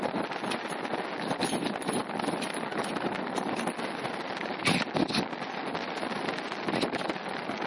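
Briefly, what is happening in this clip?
Strong wind buffeting the microphone aboard a small sailing dinghy.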